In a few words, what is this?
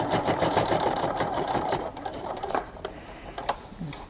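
sewing machine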